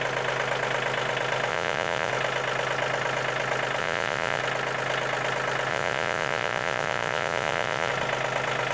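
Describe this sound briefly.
Yanmar CT226 crawler tractor's diesel engine idling steadily.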